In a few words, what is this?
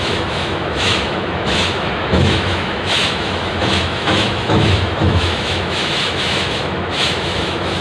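broom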